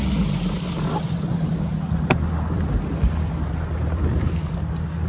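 Bass boat under way: a steady low outboard-engine hum with wind buffeting the microphone and water noise, and one sharp click about two seconds in.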